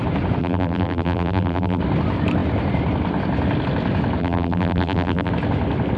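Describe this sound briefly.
An engine drones steadily throughout with an even, fine pulsing.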